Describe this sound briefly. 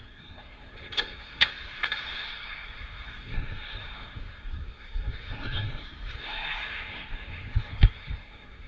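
Ice skate blades scraping and carving the ice, heard from a helmet camera, over a low rumble of movement and wind on the microphone.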